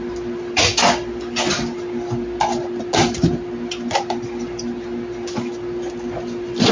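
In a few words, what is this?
kitchen handling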